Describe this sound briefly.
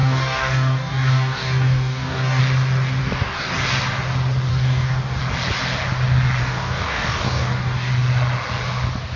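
Twin turboprop engines of a Sky Express BAe Jetstream 41 running.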